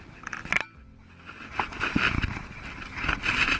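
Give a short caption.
Bare branches and twigs scraping, snapping and knocking against an aluminium bass boat and its gear as the bow is pushed into brush along the bank, with irregular rustling and sharp knocks.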